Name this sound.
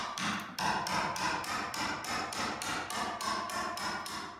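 hammer and chisel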